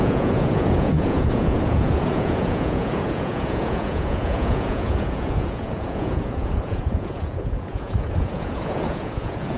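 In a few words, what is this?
ocean surf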